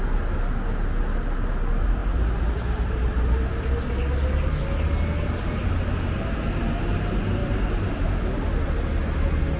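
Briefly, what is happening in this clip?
Steady road traffic noise from a busy overpass and street, a continuous low rumble.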